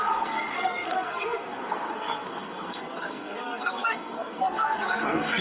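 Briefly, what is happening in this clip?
Scattered shouting voices and crowd noise echoing in an arena during a college wrestling bout, with short knocks and slaps from the wrestlers' hand fighting and footwork on the mat.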